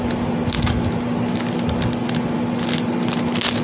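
Plastic packaging crinkling as a small wrapped item is handled and unwrapped, in a few short bursts, the longest near the end. A steady low hum runs underneath.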